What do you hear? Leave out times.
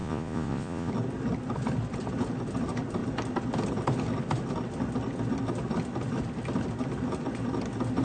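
Hand-operated bat roller working a composite softball bat's barrel between its rollers to break it in.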